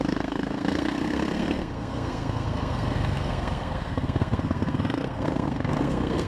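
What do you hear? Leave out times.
Motocross bike engine at full load, revving up and dropping back again and again, with brief dips where the throttle is shut off, heard from the rider's helmet camera.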